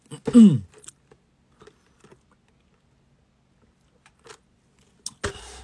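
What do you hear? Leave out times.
Plastic cup of iced drink being handled and sipped through a straw.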